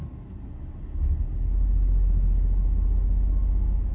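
Deep, loud diesel engine rumble of a heavy tipper truck close by, coming in about a second in and holding steady as the truck pulls away, heard from inside a car.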